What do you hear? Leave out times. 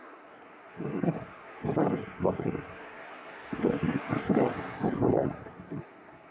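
Wind buffeting the microphone in irregular gusts.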